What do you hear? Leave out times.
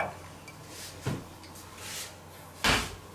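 A few faint clinks of kitchenware.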